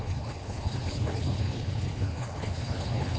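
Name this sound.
diesel locomotive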